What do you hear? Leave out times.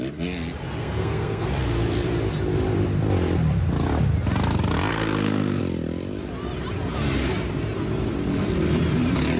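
Racing ATV (quad) engines revving hard as the quads climb a steep hill. The engine pitch rises and falls with the throttle.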